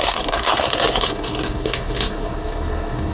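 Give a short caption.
Trading-card pack wrapper being torn open and crinkled by hand.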